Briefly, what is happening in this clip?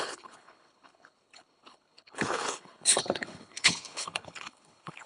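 Cold noodles being slurped and chewed.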